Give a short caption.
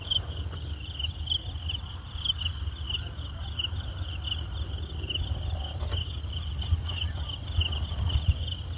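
Insects chirring steadily in a high, rapidly pulsing trill, over a low rumble that swells now and then.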